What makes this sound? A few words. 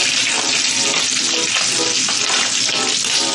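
frying bacon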